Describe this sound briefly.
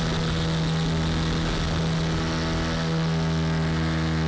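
Lazair ultralight's engines and propellers running steadily in level flight, a loud, even drone.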